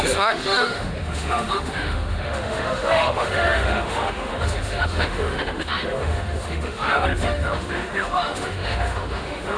Aarau, Walk, Evening before Maienzug, Schweiz - Vorabend1
A short walk through Milchgasse, Rathausgasse to Kirchplatz, where canons are going to be prepared. Note the quite different sound compared to earlier walks.